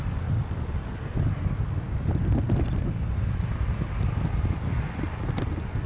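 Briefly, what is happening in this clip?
Wind buffeting the microphone of a camera on a moving e-bike: a loud, gusty low rumble, with the road noise of the ride under it.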